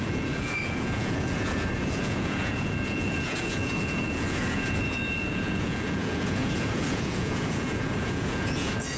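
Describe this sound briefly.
Double-stack intermodal freight train rolling through a level crossing.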